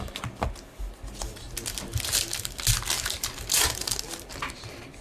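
Panini Prizm soccer card pack being opened by hand, its shiny wrapper crinkling in bursts, loudest about three and four seconds in. There is a thump at the very start.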